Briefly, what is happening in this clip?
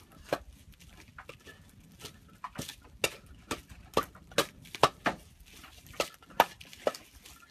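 Campfire crackling in a fire pit.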